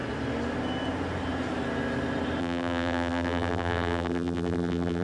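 Car engine and road noise heard from inside the cabin as the car pulls away and picks up speed, growing steadily louder.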